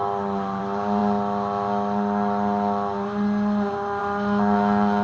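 A woman holding a quiet, steady 'ah' vowel at one unchanging pitch, without a break. It is a sustained-phonation task, the vowel held as long as she can while her voice is listened to for wet gurgling.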